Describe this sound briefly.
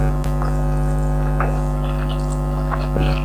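Steady droning hum of a room air conditioner left running, with faint chewing and a few sharp mouth clicks over it.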